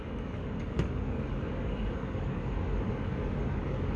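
Steady low background hum, with one light click about a second in as a shrink-wrapped cardboard box is turned over in the hand.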